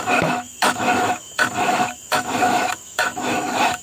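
A round chainsaw file rasps across the cutter teeth of a chainsaw chain to sharpen it. There are about five strokes, roughly one a second, each with a sharp click, and they stop just before the end.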